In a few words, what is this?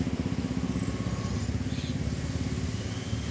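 engine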